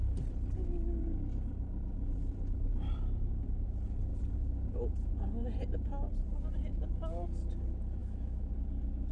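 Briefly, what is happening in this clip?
Car cabin noise from inside a moving car: a steady low rumble of engine and road.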